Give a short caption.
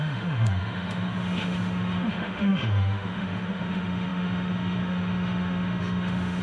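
Car AM radio tuned to 530 kHz, picking up a weak, distant daytime station: static with a steady low hum, and faint snatches of a voice coming through now and then.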